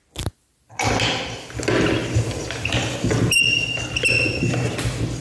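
Hand-cranked cast-metal meat grinder turned with chocolate pieces in its hopper: the auger crunches and knocks the chocolate against the metal, with clattering throughout and a few short, high squeaks from the turning mechanism. It starts after a single click, about half a second in.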